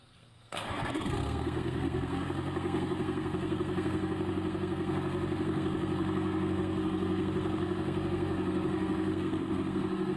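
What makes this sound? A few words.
diesel engine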